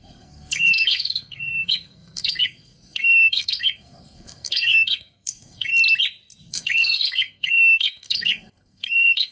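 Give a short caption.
Ashy tailorbird (prenjak kepala merah) calling excitedly, its noisy agitated calling used as a lure sound for wild tailorbirds.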